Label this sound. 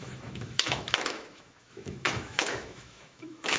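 floor thumps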